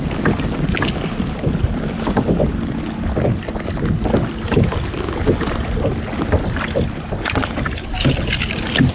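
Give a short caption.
Small waves lapping against a fishing kayak's hull, with irregular sharp knocks and clicks from rod and gear being handled.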